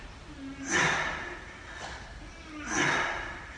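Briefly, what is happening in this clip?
A man breathing hard while doing press-ups.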